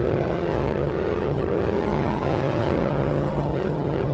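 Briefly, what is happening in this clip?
Motorcycle engine heard from an onboard camera while riding, running loud and steady.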